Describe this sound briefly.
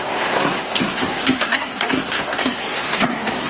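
Automatic towel-hemming and sewing machinery running, a steady mechanical clatter with many rapid clicks and knocks.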